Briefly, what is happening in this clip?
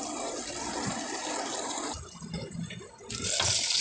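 Egg-and-flour tuna pancake batter sizzling in oil in a frying pan: a steady high hiss with crackles, broken by a few short silences.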